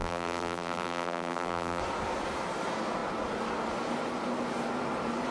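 Jet engines of an ANA passenger jet taxiing past at close range: a steady rushing jet noise. A faint low hum joins about three and a half seconds in.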